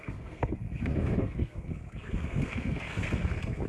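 Wind buffeting the camera microphone in uneven gusts, with sea water slapping and sloshing against a plastic fishing kayak's hull.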